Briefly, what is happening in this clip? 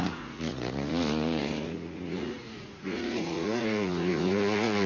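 Enduro racing motorcycle engines revving hard, the throttle rising and falling rapidly.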